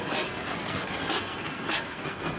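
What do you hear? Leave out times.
Loaded sugar-cane wagons rolling past close by: a steady rumble from the steel wheels on the rails, with many irregular clicks and clanks from the wheels and running gear.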